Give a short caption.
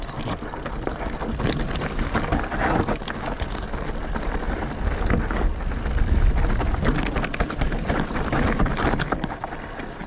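Mountain bike riding down a rocky trail: tyres crunching over loose stones and the bike rattling with many small knocks, over a low rumble of wind on the microphone.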